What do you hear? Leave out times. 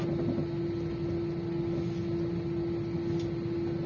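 Steady cabin noise inside an Airbus A320 on the ground before takeoff: an even rush of air with one constant droning tone.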